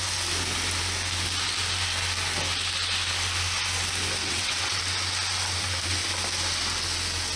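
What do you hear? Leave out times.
Shredded cabbage and potato sizzling in oil in a wok while being stirred and tossed with a silicone spatula, the hiss swelling and easing with the strokes. A steady low hum runs underneath.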